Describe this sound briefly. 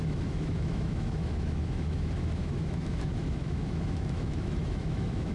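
Cabin noise inside a jet airliner moving along the runway: a steady, loud low engine rumble with a faint steady whine over it.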